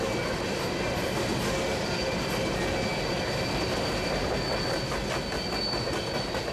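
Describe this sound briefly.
Coal cars of a freight train rolling past close by: a steady rumble of steel wheels on the rails.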